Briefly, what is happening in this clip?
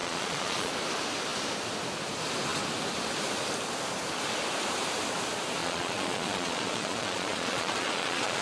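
Rough sea surf breaking on a pebble beach in strong wind.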